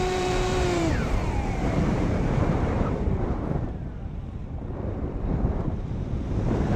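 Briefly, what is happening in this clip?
Sky Eye RC plane's electric motor and propeller running at steady throttle with a high, even whine, recorded by the onboard camera.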